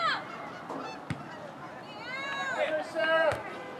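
High-pitched shouted calls from players on a soccer field, several short cries in bursts. Two sharp knocks are heard, about a second in and near the end.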